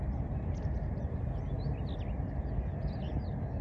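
Outdoor marsh ambience: a steady low rumble with many short, high bird chirps scattered throughout.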